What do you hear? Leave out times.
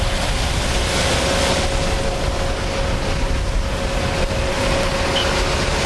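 Steady jet aircraft noise on the apron: a loud, even rush with a low rumble and a constant mid-pitched whine that drops back briefly a couple of times.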